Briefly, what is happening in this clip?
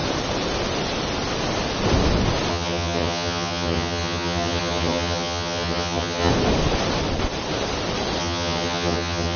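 Laser tube-cutting machine cutting a stainless steel tube.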